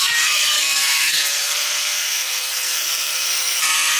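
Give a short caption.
DeWalt angle grinder cutting through the thin sheet-steel wall of an oil drum, a steady high whining grind.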